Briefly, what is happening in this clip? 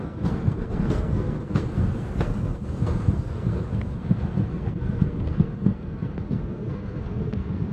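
Passenger carriages rolling past on the rails: a steady rumble from the wheels and bogies, with scattered sharp clicks.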